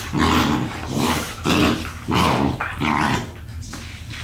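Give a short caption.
Cane Corso puppies play-fighting, growling in a quick run of short bursts.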